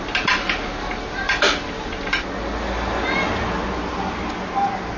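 A handful of light, sharp clicks and taps from a plastic syringe being handled in and against a small glass vial at the watch bench. The loudest tap comes about a second and three-quarters in, and one small tick follows near the end.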